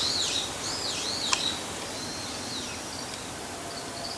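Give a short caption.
A small bird singing outdoors.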